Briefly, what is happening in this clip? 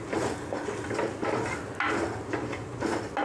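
A spatula scraping and knocking against an earthenware clay pot while onions and ground spices are stirred together. The scrapes are irregular, with a few sharper knocks.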